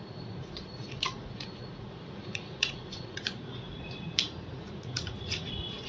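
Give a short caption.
Scattered small clicks and taps of metal tweezers and plastic connectors as cables and the Wi-Fi card are fitted inside an opened laptop.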